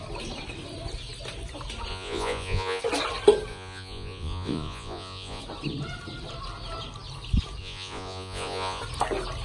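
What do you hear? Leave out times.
Ducklings peeping and paddling in shallow water in a metal basin, with small splashes and occasional sharp knocks.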